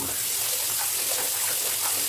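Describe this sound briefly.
Clothes being hand-scrubbed in a basin of soapy water: irregular wet rubbing, squelching and sloshing.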